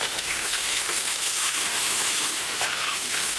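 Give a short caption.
A steady stream of running water splashing onto fish heads in a wicker basket as they are rinsed, with a few soft knocks as the wet fish heads are handled.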